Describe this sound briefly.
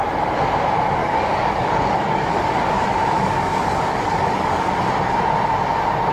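Shinkansen E5 series train accelerating, its electric traction motors giving a steady rising whine over the running noise as it picks up speed.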